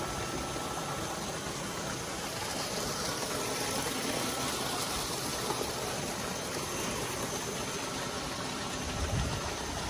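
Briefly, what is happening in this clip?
Steady rushing and splashing of churning water in an aerated tilapia tank, with water pouring in from an inlet pipe.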